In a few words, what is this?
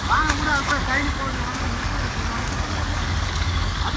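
water splashing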